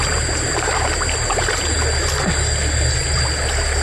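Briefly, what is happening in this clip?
Stream water splashing softly and irregularly around a child being bathed, over a steady high-pitched whine.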